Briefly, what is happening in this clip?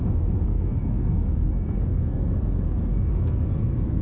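Steady roar of an airliner's engines and rushing air heard inside the passenger cabin, with a few faint steady whining tones above it and two faint clicks.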